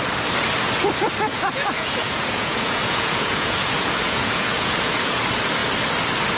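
Shallow, fast creek rushing steadily over rocks.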